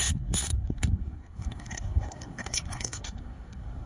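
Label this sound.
ratchet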